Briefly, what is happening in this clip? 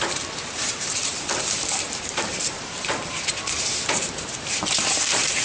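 Sheets of paper being handled and folded: an irregular rustle with many small crackles.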